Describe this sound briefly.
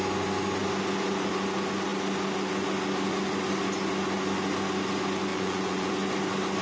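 Bobcat MT52 mini track loader's engine running steadily while it powers a hydraulic drive head installing a helical pile, with a higher tone that comes and goes.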